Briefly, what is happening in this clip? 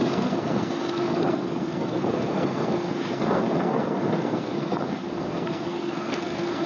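Class 37 diesel locomotive's English Electric V12 engine running steadily, heard close up from the cab, with a constant droning note under the engine's clatter.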